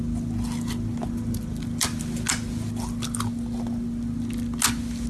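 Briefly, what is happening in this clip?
Pink slime from a cut-open stress ball being pressed and poked with the fingers.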